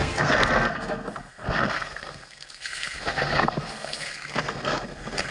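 Scuffing and scraping of a person crawling through sand and dirt close to a body-worn action camera's microphone, in irregular bursts.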